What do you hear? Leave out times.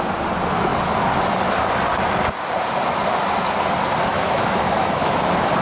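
Steady road and wind noise inside a moving car on a highway.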